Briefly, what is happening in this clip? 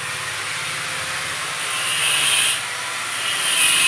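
Angle grinder working steel sheet bodywork: the disc is pressed against the metal in about six separate bursts of grinding.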